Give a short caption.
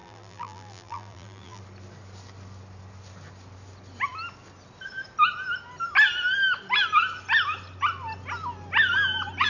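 Belgian Malinois puppy yelping and whining while being handled, in bursts of short high-pitched cries that come in three spells, over a steady low hum.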